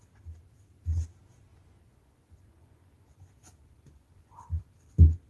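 Handling noise from crocheting yarn into a slipper sole with a hook: faint scratching and a few short, dull thumps, the loudest near the end.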